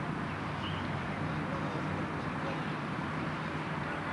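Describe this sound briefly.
Steady outdoor background noise: an even hiss over a low, steady hum.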